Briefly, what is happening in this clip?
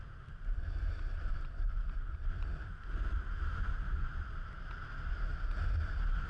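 Wind buffeting an action camera's microphone during a fast snowboard run, with the board sliding and scraping over packed snow.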